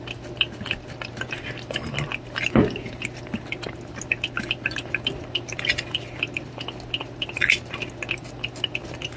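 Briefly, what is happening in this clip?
A cat licking paste from a squeeze-tube treat held to its mouth: soft, irregular wet licking clicks.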